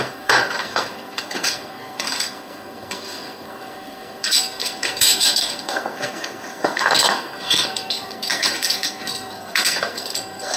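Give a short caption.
Round metal baking pan clattering and knocking against the countertop as a baked pizza is worked loose and tipped out of it.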